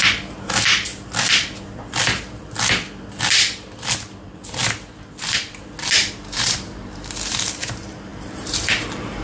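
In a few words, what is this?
taps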